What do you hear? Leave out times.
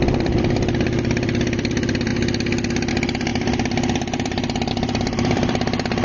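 A small fishing boat's engine running steadily at an even speed while under way, with water rushing along the hull.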